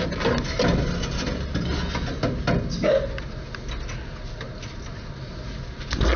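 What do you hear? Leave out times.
Irregular metallic clicks and knocks of a ratchet on a long extension and of radiator mounting hardware as a pickup's radiator is unbolted and worked loose, with a few louder clunks scattered through.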